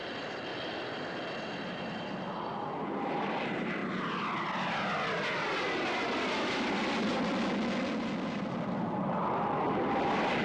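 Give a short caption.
Twin Rolls-Royce Avon turbojets of English Electric Lightning fighters running loud at take-off power.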